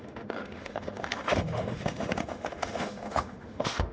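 Hands opening and handling a cardboard box of trading card packs on a table: scraping and crackling of cardboard and foil wrappers, with several knocks as things are set down. The loudest knock is about one and a half seconds in, and a low thump comes near the end.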